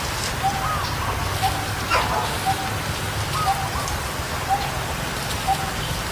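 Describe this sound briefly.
Background birdsong.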